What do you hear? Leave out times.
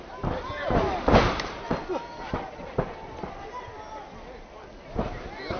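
Loud, sharp impacts in a wrestling ring, three in all.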